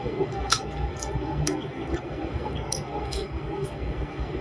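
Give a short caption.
Close-up eating sounds of fried eggplant with sambal: wet chewing and scattered mouth clicks and smacks.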